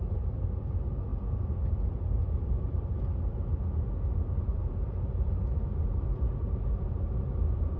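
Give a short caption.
Steady engine and road noise heard inside a truck's cab cruising on the highway: a deep, even rumble with a faint steady whine above it.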